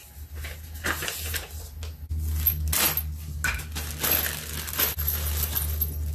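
Paper instruction sheets and plastic packaging being handled: rustling and crinkling, with small clicks and knocks of parts being set down, the sharpest about two and a half seconds in. A steady low hum comes in about two seconds in.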